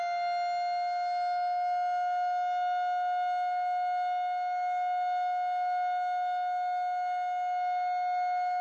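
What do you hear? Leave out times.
Darley "Model 2" tornado warning siren sounding for a test.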